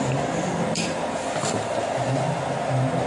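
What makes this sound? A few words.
switch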